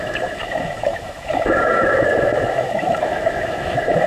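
Underwater sound picked up by a snorkeller's camera: water moving and gurgling around it, with a steady hum underneath that grows louder about one and a half seconds in.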